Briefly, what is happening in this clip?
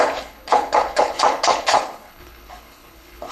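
Cleaver chopping red onion on a wooden chopping board.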